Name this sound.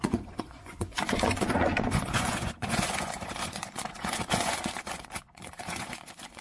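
plastic packaging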